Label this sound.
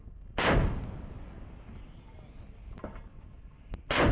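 naval gun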